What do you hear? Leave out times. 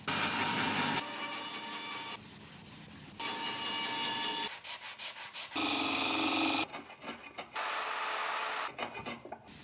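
Hand tools cutting wood.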